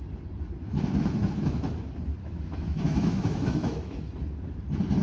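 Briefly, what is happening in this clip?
Freight train of covered hopper cars rolling past at close range, the steel wheels clattering on the rails.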